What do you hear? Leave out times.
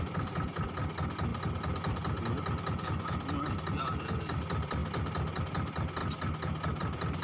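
Fishing boat's engine running steadily: a low, even chugging with a fast regular beat and a thin steady whine above it.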